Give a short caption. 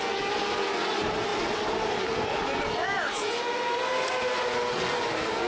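Dirt-track race car engines running laps. Their pitch rises and falls in long waves as the cars accelerate down the straights and lift for the turns.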